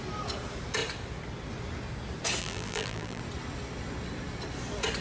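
Weight-stack plates of a lying hamstring curl machine clinking as the stack is lifted and set down during reps: sharp single clicks about a second in, a close pair around two and a half to three seconds, and another near the end, over a steady low gym hum.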